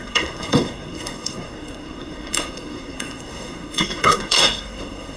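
Metal forks and knives clinking and scraping against plates in scattered strokes, with a cluster of louder clinks about three and a half seconds in, the loudest about four seconds in.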